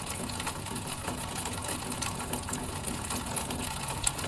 Galena St, Prairie Du Sac, WI, USA - Snowmelt
Water from melting snow running down an aluminum downspout in early December. Recorded with a Tascam DR-40 Linear PCM Recorder.
2 December 2018